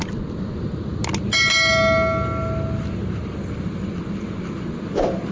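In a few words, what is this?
metal ring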